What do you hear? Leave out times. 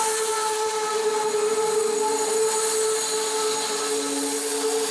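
Passenger train cars rolling past close by.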